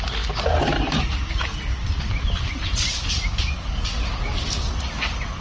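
Outdoor yard ambience: a steady low rumble of wind on the microphone, with short high chirps and a few sharp clicks scattered through.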